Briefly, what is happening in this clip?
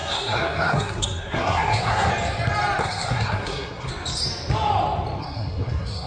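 Live basketball game sound in a large gymnasium: a basketball bouncing on the hardwood floor amid players' and spectators' voices and shouts, all echoing in the hall.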